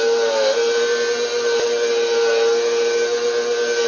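Angle grinder running with a wire brush wheel scrubbing rust off a steel hatchet head, a steady motor whine under a harsh scraping hiss.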